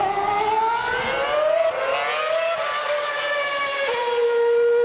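Formula One car's engine at high revs, its pitch climbing with sharp drops at upshifts about one and a half and four seconds in, then holding a steady high note as it passes and pulls away.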